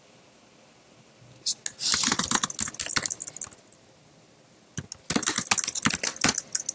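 Typing on a computer keyboard: two quick runs of keystrokes, the first about one and a half seconds in and the second about four and a half seconds in, then a few softer key clicks near the end.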